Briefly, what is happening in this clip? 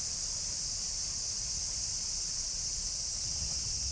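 Cicada chorus: a steady, high-pitched, unbroken hiss.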